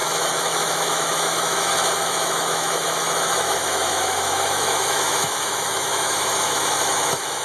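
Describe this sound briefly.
Nissan 300ZX twin turbo's V6 engine idling steadily, its note shifting a couple of times, while it runs with the radiator open for a coolant-funnel test for a leaking head gasket.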